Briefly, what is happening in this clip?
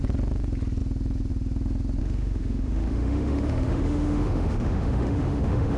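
BMW HP2's boxer-twin motorcycle engine running under changing throttle, heard from on the bike with heavy wind buffeting on the microphone.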